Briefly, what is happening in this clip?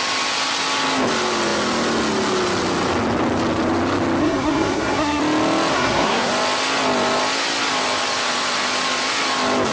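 RaceSaver 305 sprint car's V8 engine racing at full throttle, heard from on board: the revs climb down each straight and drop as the driver lifts for each turn, several times over, with heavy wind rush over the microphone.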